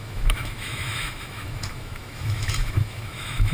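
Dirt bike engine running low and slow, a faint uneven rumble, with a single knock about half a second in. A man's voice starts at the very end.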